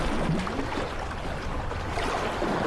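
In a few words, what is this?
ocean waves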